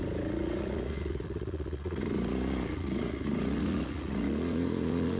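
Quad bike engine running, revved up and down several times, then climbing and held at steady high revs near the end.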